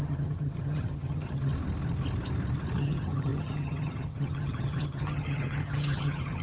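Steady hum of a 1996 Ford F350's 7.3 Powerstroke diesel engine and tyre noise, heard from inside the cab while the truck drives along a snow-covered road.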